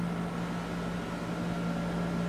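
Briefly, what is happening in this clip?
Steady ventilation hum: a low constant drone with a faint higher whine over an air hiss.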